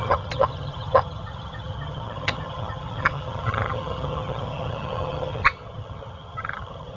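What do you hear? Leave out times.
Wild turkey calling.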